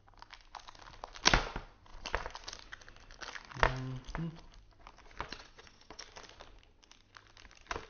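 A knife slitting the clear plastic bag around a hard plastic graded-comic slab, the thin plastic crinkling and tearing in irregular crackles, with sharp clicks about one and a half seconds in and again about three and a half seconds in.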